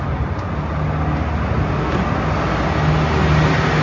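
A heavy truck's diesel engine running close by, with a steady low hum that grows louder toward the end.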